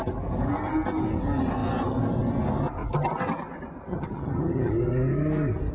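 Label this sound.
skateboard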